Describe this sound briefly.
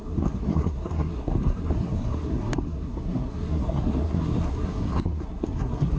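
Mountain bike rolling along a gravel track: a steady rumble of tyres on loose stones, with frequent sharp clicks and rattles from the bike over the bumps, and wind buffeting the microphone.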